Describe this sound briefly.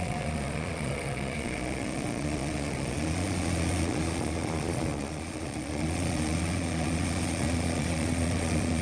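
Bruce SGV-400 vibratory pile hammer and its hydraulic power pack running steadily as the hammer vibrates a steel sheet pile into the ground: a loud, constant mechanical hum.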